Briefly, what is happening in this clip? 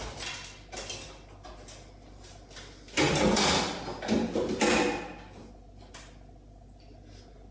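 An aluminium stepladder being climbed.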